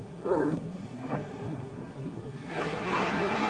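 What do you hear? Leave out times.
Steady rain with low rumbles of thunder.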